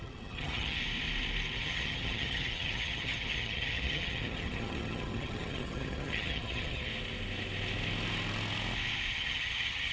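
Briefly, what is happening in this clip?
Motorcycle riding at road speed, heard from on board: the engine running under a steady rush of wind on the microphone.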